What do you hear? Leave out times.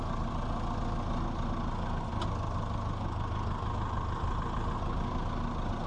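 Massey Ferguson 168 tractor's four-cylinder Perkins diesel running steadily, heard from the driver's seat while the tractor is driven.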